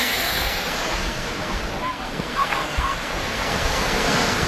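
Small waves washing on a sandy beach, with wind gusting on the microphone as a low rumble. The sound stays steady throughout.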